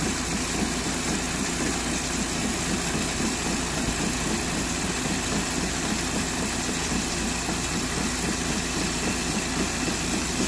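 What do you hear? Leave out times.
An engine idling steadily, an even drone that neither revs nor changes.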